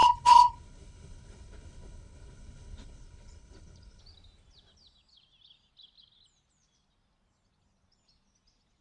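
A miniature steam locomotive's whistle gives two short toots of one steady pitch. Faint birdsong follows and fades out over the next few seconds.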